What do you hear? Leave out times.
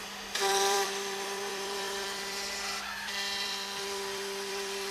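Electric spindles of an MSK2612 wooden-door lock-hole and hinge-slot drilling machine cutting into the door edge.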